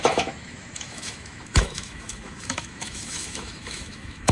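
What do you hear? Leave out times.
Hatchet chopping thin branches into short sticks on a wooden chopping block: sharp single chops, a few spaced well apart.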